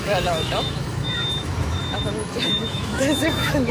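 Street traffic: a steady low vehicle rumble, with a thin high tone that comes and goes several times.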